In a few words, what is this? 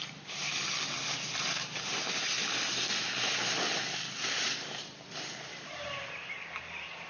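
tent fabric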